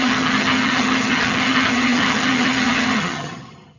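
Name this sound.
blender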